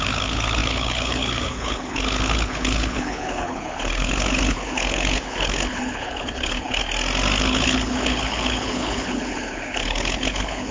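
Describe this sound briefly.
Wheeled tractor-loader's engine running under load, with pitch rising and falling as it works its front bucket through snow.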